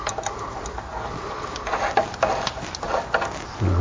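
Scattered small metallic clicks and scrapes of a 13 mm spanner being fitted to the nut of a rusty exhaust clamp.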